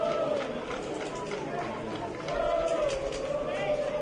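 Open-air football stadium ambience of distant voices: players and supporters calling out, with long, drawn-out calls that waver in pitch.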